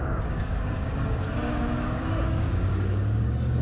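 Wind rushing over the microphone on a moving fat-tire e-bike, with a low hum that rises slightly in pitch from about two and a half seconds in.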